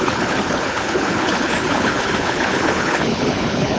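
Shallow mountain river rushing over rocks, a steady rush of water that thins a little about three seconds in.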